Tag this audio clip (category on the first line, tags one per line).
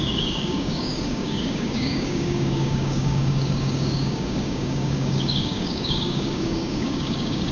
Soundscapes > Nature
nature
natural-soundscape
phenological-recording
modified-soundscape
Dendrophone
soundscape
field-recording
weather-data
alice-holt-forest
artistic-intervention
raspberry-pi
sound-installation
data-to-sound